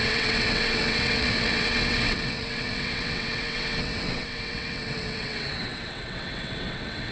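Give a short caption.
Electric motor and propeller of a GWS Slow Stick RC plane, heard from a camera on board.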